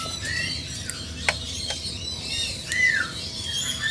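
Birds chirping with short arching calls, one standing out about three seconds in. Two sharp clicks come about one and a half seconds in.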